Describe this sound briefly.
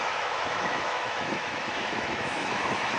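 Twin-engine jet airliner's engines at takeoff power on its roll down a wet runway.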